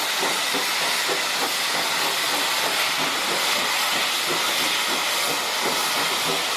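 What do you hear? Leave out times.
A 0-4-0 steam locomotive crossing a steel truss bridge overhead, its steam hissing loudly, with a regular beat building under the hiss.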